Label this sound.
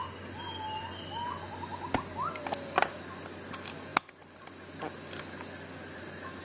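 birds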